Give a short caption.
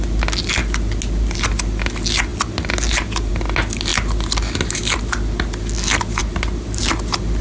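Slime being pressed, folded and peeled out of a plastic heart-shaped mold, giving many small sticky crackles and clicks.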